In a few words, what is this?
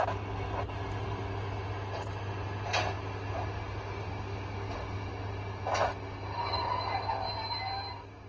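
model train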